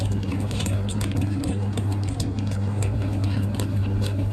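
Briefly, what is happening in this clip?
Calico cat eating soft wet food from a ceramic bowl: quick, irregular wet chewing and mouth clicks, over a steady low hum.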